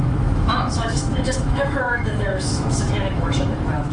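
Steady road and engine rumble inside the cabin of a moving car, with a woman talking over it.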